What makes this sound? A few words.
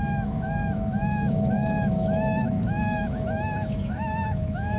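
animal call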